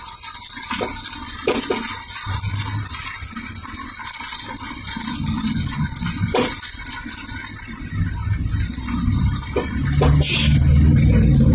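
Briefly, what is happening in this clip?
Scattered clinks, taps and scrapes of a spoon against a steel frying pan and mixer-grinder jar as fried ivy gourd slices are tipped into the jar, over a steady faint hiss.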